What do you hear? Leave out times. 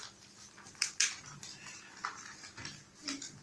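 Sheets of stiff coloured cover paper being folded and creased by hand into paper planes: irregular crinkles and rustles, several at once from different hands.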